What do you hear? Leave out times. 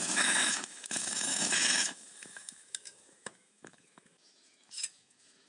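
Battery-powered stick-welding arc from a LiFePO4 bank, crackling and hissing loudly as the rod burns on a steel plate. After a few short crackles, it runs in long loud stretches that keep cutting out briefly as the arc breaks and is struck again.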